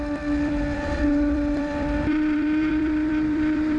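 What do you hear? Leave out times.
An RC plane's electric motor and propeller, heard from a camera mounted on the plane.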